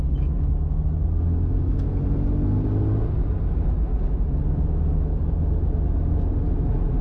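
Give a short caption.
1972 Mini van's 1.0-litre A-series four-cylinder engine, heard from inside the cabin, pulling away and accelerating through the gears.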